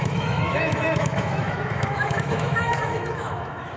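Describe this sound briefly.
Players' voices and chatter in a large gymnasium.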